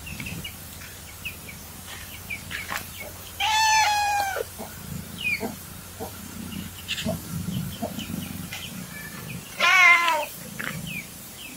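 Domestic cat meowing twice: a meow about a second long with a fairly steady pitch about three and a half seconds in, and a shorter one with a wavering pitch about nine and a half seconds in.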